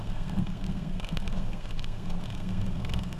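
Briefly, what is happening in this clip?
Pickup truck driving along a dirt road, heard from its open cargo bed: a steady low engine and road rumble with scattered small clicks and rattles.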